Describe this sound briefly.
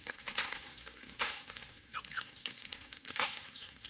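A wooden pole ramming the earth around a bamboo fence post.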